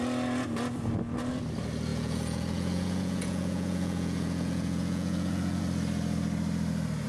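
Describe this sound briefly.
Lifted 2003 Jeep TJ's engine revving hard as it speeds across a dirt field.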